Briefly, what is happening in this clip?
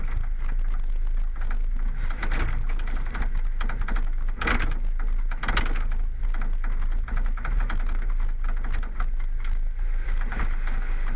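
Wind buffeting and road noise on a hood-mounted camera as a vehicle drives a gravel road: a loud, steady rush with a deep rumble and scattered sharp ticks.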